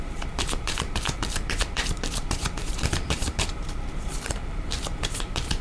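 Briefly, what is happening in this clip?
A small deck of cards being shuffled by hand.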